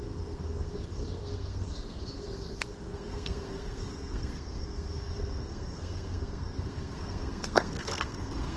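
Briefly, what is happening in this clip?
Ultralight spinning reel in use.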